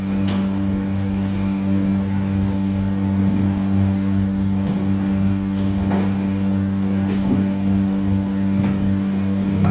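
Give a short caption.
Steady low hum of barn machinery, with scattered light clicks and knocks.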